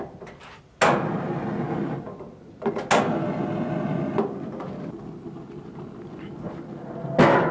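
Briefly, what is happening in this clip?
Gas grill burners being lit.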